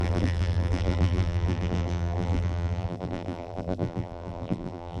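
An ES2G electric train running, heard from inside a carriage: wheels clicking on the rails over a steady rumble, with a low electric hum and a faint high whine that rises slowly. The hum and the whine cut off about three seconds in.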